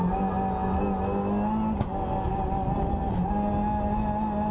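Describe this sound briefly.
Renault Clio R3 rally car's 2.0-litre four-cylinder engine heard from inside the cabin.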